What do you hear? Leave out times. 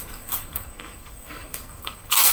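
Crisp prawn crackers (kerupuk udang) being bitten and chewed close to a clip-on microphone.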